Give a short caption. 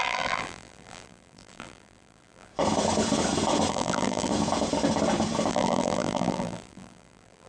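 Metal tongs clinking a few times against the hookah bowl as a small piece of charcoal is added.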